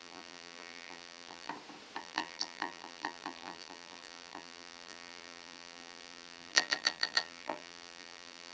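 Wooden chopsticks beating egg in a small bowl, clicking against the bowl a few times a second, then a quick run of five sharp, louder knocks on the bowl about six and a half seconds in and one more just after.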